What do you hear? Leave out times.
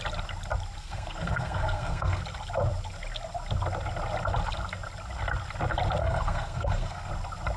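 Kayak being paddled: the paddle dips and splashes in the water with irregular small knocks.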